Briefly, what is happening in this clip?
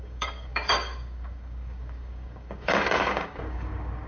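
Metal engine parts and tools clinking while pulleys are fitted.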